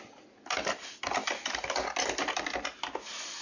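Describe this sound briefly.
Typing on a split ergonomic computer keyboard.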